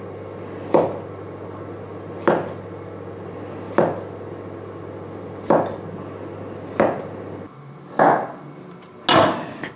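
Kitchen knife slicing a fridge-hardened roll of black-and-white cookie dough. Each cut ends in a sharp knock of the blade on the cutting board: seven knocks, about one every second and a half.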